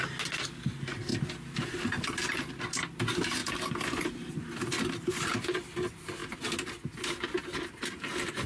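Hands handling cables and hardware around an inverter: irregular small clicks, taps and rattles, over a faint steady hum.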